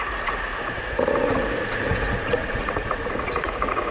미조항 근처에서 대왕태나무 giant bamboo near Mijo village
8 bamboos sampled in a wild stand of giant bamboo...coastal sea breeze influence under...flanked by heavy industry tourism roading infrastructure customary to contemporary Korea